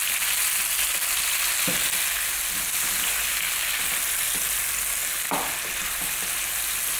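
Lamb chunks with sliced onions and fresh chili sizzling steadily in oil in a nonstick wok while being stirred with a wooden spatula, with a short knock about five seconds in.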